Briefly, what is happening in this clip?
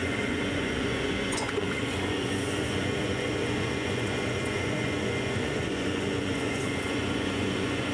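A potter's wheel running steadily, its motor giving a constant hum while small pots are thrown off a hump of wet clay, with a few faint clicks.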